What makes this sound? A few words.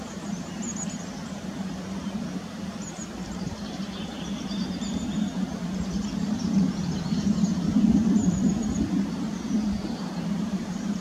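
songbirds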